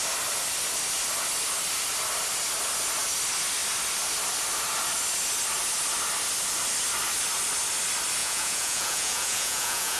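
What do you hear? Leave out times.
P80 plasma cutting torch, run at 40 amps with a 1.1 mm tip, cutting steel sheet. It makes a loud, steady hiss of air and arc that carries on without a break.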